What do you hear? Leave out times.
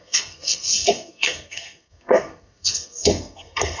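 Thick white cardstock being handled by hand over a scoring board: light rustling.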